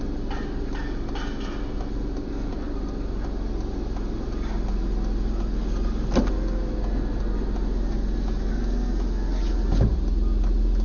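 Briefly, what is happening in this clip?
Steady low hum of a car's engine and cabin, heard from inside while the car sits idling at an intersection, with a few faint sharp clicks.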